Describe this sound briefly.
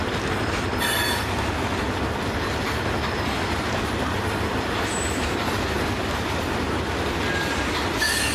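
Broad gauge grain hopper wagons rolling steadily past, a continuous rumble of steel wheels on the rails.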